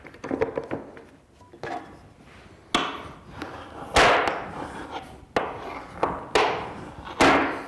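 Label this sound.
burnisher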